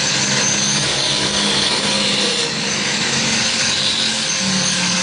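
Handheld electric angle grinder with a cut-off disc cutting through iron, the motor whining steadily as the disc grinds into the metal. The sound drops a little about two and a half seconds in, then carries on.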